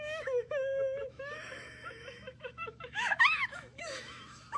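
Girls laughing and giggling, in short voiced bursts.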